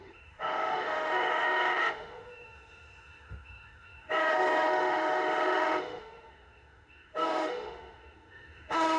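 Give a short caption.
Passenger train horns sounding repeated long and short blasts at a grade crossing, over the low rumble of a train moving along the platform.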